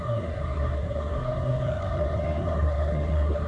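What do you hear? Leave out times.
A locomotive running light, heard from inside its cab: a steady low rumble with a whine of several steady tones.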